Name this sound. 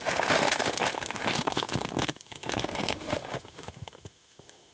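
plastic sack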